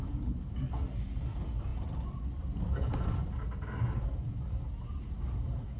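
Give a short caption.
Steady low rumble of a heritage railway passenger carriage rolling slowly, heard from inside the carriage, with occasional short clunks and knocks.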